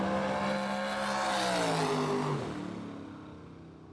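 A drag-racing car's engine running at full throttle down the strip. About two and a half seconds in its pitch drops and the sound fades away as the car reaches the end of the run, where its parachute comes out.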